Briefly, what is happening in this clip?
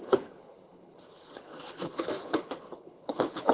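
Plastic housing panels of a Hamilton Beach FlexBrew coffee maker being handled and pried: irregular scraping and rubbing of hard plastic, with sharp clicks as the side panel's clips are worked loose.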